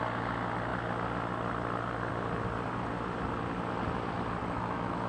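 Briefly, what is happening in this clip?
Small single-engine propeller plane's engine droning steadily as it comes in to land.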